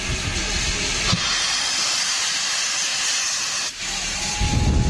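GWR King class four-cylinder 4-6-0 steam locomotive 6023 King Edward II blowing off steam through its open cylinder drain cocks in a loud, steady hiss. A low rumble joins near the end as the engine edges forward.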